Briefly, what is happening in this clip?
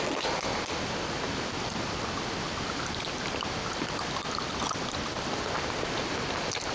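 Gummy bears being chewed: a stream of short, faint mouth clicks and smacks.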